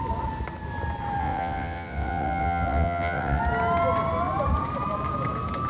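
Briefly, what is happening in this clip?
Emergency-vehicle sirens wailing, two of them overlapping.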